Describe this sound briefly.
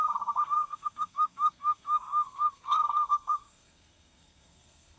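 Zebra dove (perkutut) singing.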